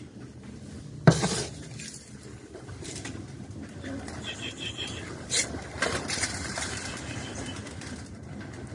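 A flock of feral pigeons feeding, with cooing and flutters of wing flaps. A single loud knock comes about half a second in.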